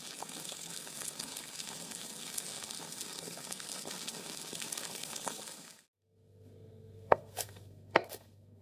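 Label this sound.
sizzling pot, knife chopping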